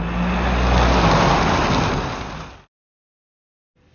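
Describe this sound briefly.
A loud rushing swell cuts off abruptly.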